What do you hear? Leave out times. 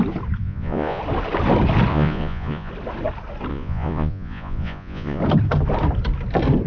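Water slapping against the hull of a small fishing boat, with wind on the microphone and a few dull knocks.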